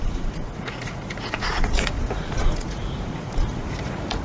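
Plastic food wrapper crinkling and scratching in the hands as it is worked at to tear it open, with a few sharp clicks, two of them close together near the end.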